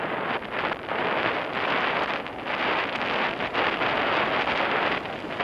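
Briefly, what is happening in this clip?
Wind buffeting the microphone of a camera riding on a mountain bike moving quickly down a dirt singletrack: a loud, rushing noise that wavers and dips briefly a few times.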